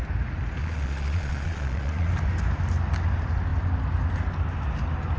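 Low, steady rumble of distant jet airliner engines, mixed with wind on the microphone.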